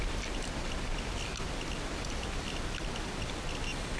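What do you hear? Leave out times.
Water lapping faintly against a kayak hull, with scattered small clicks and ticks over a low rumble.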